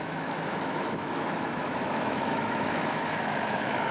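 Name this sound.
truck engine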